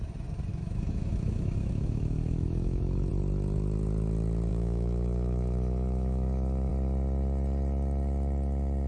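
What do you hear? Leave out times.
Car dashboard air vent, turned nearly shut, with the fan's airflow setting up a loud, deep droning hum.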